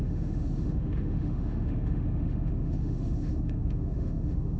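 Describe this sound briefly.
A person chewing a mouthful of soft carrot cake with cream cheese frosting and licking frosting from her fingertips: faint, scattered wet mouth clicks over a steady low hum.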